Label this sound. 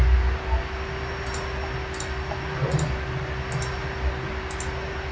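computer mouse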